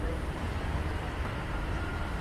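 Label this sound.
car horn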